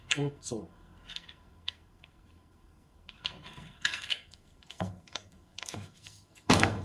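Clicks and clinks of a flap disc, flange nut and spanner being handled and fitted onto an angle grinder that is not running, heard as a string of separate knocks. The loudest is a heavier knock near the end as the grinder is set down in its plastic case.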